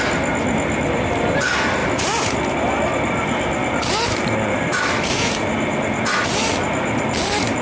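Impact wrench run in a string of short bursts, often in pairs, driving the clutch cover screws down evenly one after another.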